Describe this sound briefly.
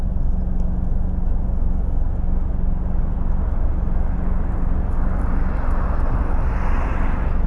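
A car driving on city streets: a steady low road and engine rumble.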